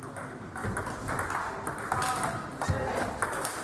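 Table tennis rally: the ball clicking sharply off the bats and the table top, a quick, irregular run of hits and bounces.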